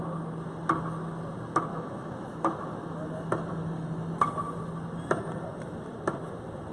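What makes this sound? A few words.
metal knocking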